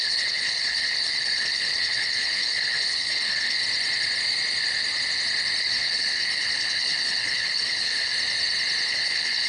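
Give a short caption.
Steady night chorus of insects, a continuous high trilling with a fast even pulse.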